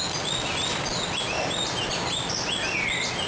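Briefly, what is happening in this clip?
Small birds chirping.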